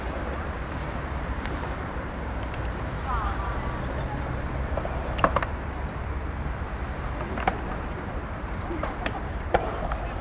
Skate Park, Nova Gorica, Slovenia - Sounds of a skater and chatting
The sound of a lonely skater in the skate park in Nova Gorica with some distant chatting.